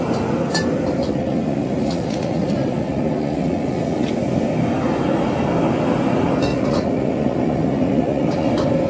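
Stir-frying in a wok over a high-flame gas burner: a steady low rushing of the burner and frying, with a few sharp clinks of the metal ladle against the wok.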